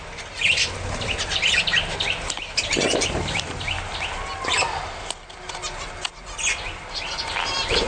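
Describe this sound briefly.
A flock of budgerigars chattering and chirping continuously.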